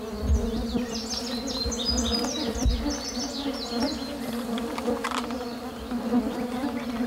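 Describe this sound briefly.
Swarming gnats buzzing close around the microphone: a faint, steady hum.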